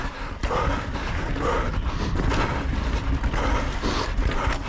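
Full-suspension mountain bike riding down a rough, rocky trail: a steady rush of tyre and trail noise with chain and frame rattle, broken by several sharp knocks as the wheels hit rocks.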